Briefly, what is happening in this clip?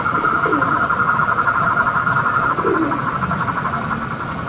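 Outdoor chorus of calling animals.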